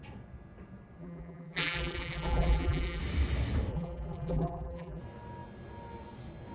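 Air-operated passenger doors of an Odakyu 1000 series train opening at a station stop: a sudden loud hiss of released air about one and a half seconds in, with low thuds as the door panels slide open, then the hiss fades.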